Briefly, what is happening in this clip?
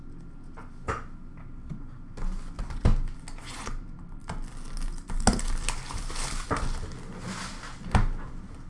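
Hockey card pack wrappers being torn open and crinkled, with cards slid out and handled: irregular crinkling, tearing and small clicks that come and go in spells.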